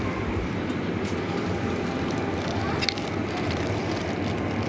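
Supermarket ambience: a steady, dense din of the shop floor, with a few sharp clicks or rattles about two and a half seconds in.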